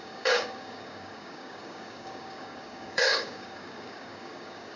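A metal spoon knocked twice against metal cookware, about three seconds apart, each knock sharp with a short ring, as mince is scooped from a cooking pan onto a pizza base in a baking tray.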